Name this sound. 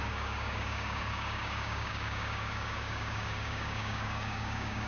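truck engine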